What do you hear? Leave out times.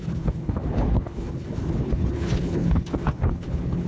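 Motor of a yellow inflatable boat running steadily under way, a constant low drone, with wind buffeting the microphone in irregular gusts.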